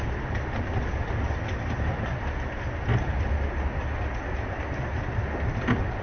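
A ride-on miniature railway train running along its narrow-gauge track, heard from an open passenger wagon: a steady rumble of wheels on rails, with a couple of sharper clicks as it goes.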